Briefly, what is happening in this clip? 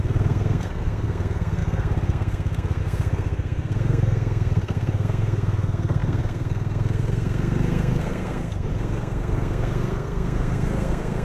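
Motorcycle engine running under load as the bike pulls away from a standstill and picks up speed, with a steady, dense beat of firing pulses.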